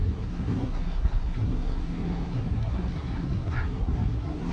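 Wind buffeting the microphone on an open fishing boat, over the wash of choppy sea water.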